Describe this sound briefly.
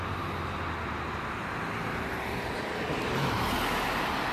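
Expressway traffic noise: a steady wash of tyre and engine sound from cars on the road below, swelling and fading as vehicles pass.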